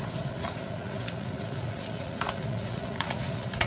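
Wet squelching and slapping of gloved hands working a thick marinade over a raw whole turkey in a bowl, in irregular short squishes, over a steady low hum.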